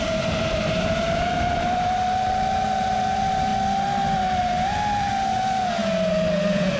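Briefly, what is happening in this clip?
A 5-inch FPV quadcopter's motors and propellers whining steadily, the pitch drifting up and down as the throttle changes, with a low rush of wind noise underneath.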